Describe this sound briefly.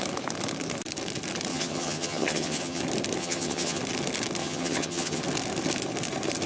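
Open wood fire of twigs and conifer branches burning briskly: dense, irregular crackling and popping over a steady rush of flame.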